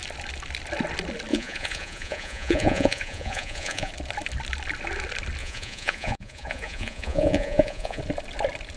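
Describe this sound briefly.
Underwater water noise recorded while snorkeling.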